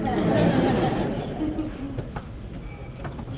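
Audience laughing and chattering, swelling about half a second in and then dying down.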